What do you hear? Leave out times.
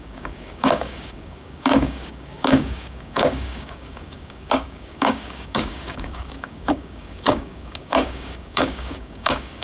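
Homemade glue slime being kneaded, squeezed and stretched by hand, giving irregular sharp pops and clicks as air pockets in it are squeezed out.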